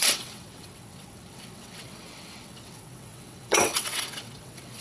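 Lettuce leaves being laid on sandwiches on a plastic cutting board, with a light click just after the start and a sharper clink about four seconds in. The rest is quiet.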